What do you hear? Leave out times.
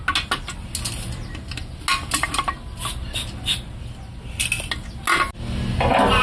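Hand tools and steel engine parts clicking and clinking as the restored diesel engine's sheet-metal covers, fuel tank and fuel-tap fitting are put back on, scattered one at a time.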